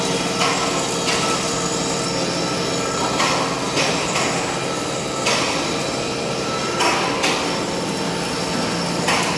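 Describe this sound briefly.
Large heavy-duty lathe running under a cut on a big metal roll: a steady hum from the motor and gearing.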